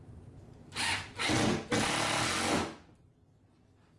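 Cordless drill driving a screw into cement board over plywood, in three bursts: two short ones about a second in, then a longer run of about a second that stops sharply near the three-second mark.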